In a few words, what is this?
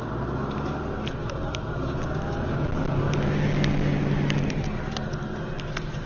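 vehicle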